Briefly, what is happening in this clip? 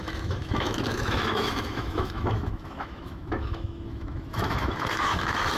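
Wood crunching and cracking over a steady engine hum.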